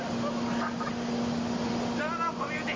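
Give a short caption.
JR EF64 electric locomotive moving slowly along the platform.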